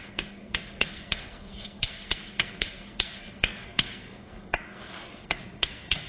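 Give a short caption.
Chalk writing on a blackboard: a quick run of sharp chalk taps and short scratching strokes as an equation is written.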